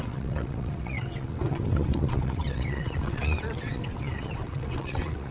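Outboard engines on a drifting fishing boat idling with a steady low hum, under the wash of the sea against the hull. Short high chirps come and go above it.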